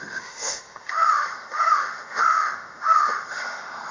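A crow cawing four times in an even rhythm, about two-thirds of a second apart.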